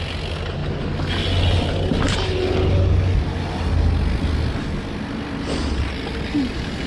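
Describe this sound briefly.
Wind buffeting the microphone in gusts, under a BMX bike riding, with several sharp knocks and clatters from the bike.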